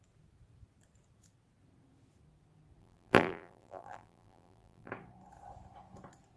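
Handling noise from working a paracord knot tight around a metal snap hook: one sharp knock about halfway through, then a few lighter clicks and rubbing.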